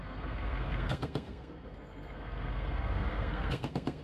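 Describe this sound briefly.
Belt-fed machine guns firing blanks in repeated short bursts of rapid automatic fire.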